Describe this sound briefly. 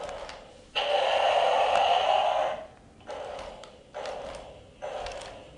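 Heavy, rhythmic breathing close to the microphone.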